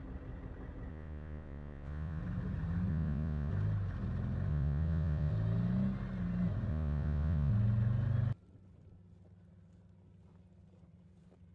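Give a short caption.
Scattered single rifle shots.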